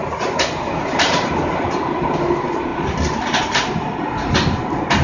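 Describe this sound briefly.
LUAS tram running along the track, heard from inside the tram: a steady running noise with a faint whine and several sharp clicks scattered through it.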